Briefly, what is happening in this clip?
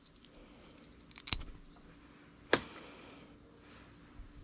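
A few sharp clicks and knocks from tools and wire being handled.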